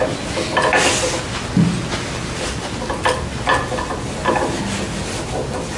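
Irregular small metal clicks and taps from a flat-head bolt being handled and fitted into a metal support block clamped on a steel stand rod, with one duller knock about one and a half seconds in.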